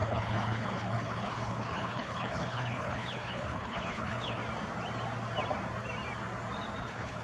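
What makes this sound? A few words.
traffic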